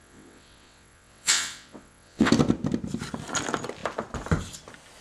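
Handling of heavy-gauge electrical cable and hand tools on a wooden workbench. There is one short sharp sound about a second in, then a couple of seconds of clattering and rattling.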